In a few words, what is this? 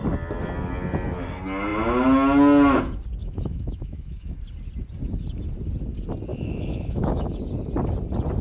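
yak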